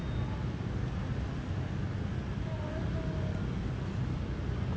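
Steady low engine rumble with wind-like noise over it, unchanging throughout.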